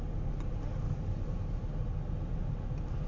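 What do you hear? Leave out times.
Steady low rumble of an SUV's engine running, heard from inside the cabin.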